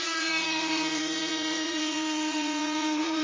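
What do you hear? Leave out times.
Oscillating multi-tool fitted with a carpet-knife blade tack-welded on at right angles, starting up and cutting through a car tyre's rubber: a steady buzzing hum whose pitch dips briefly a few times.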